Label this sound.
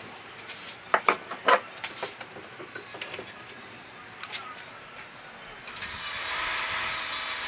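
table saw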